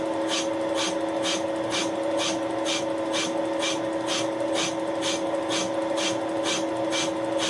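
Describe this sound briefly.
Milling machine spindle turning a Wohlhaupter UPA 5 boring and facing head, its high-speed steel tool taking a first very light facing cut.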